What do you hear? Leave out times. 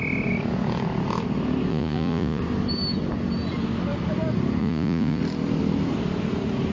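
Dozens of small motorcycle and scooter engines running together as a dense column rides past, a steady mass of engine noise.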